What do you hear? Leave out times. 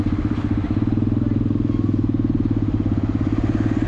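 KTM supermoto motorcycle engine running under way at low speed.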